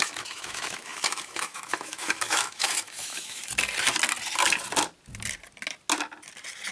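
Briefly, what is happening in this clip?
Toy-car packaging crinkling and rustling as it is handled, with many small crackles and clicks.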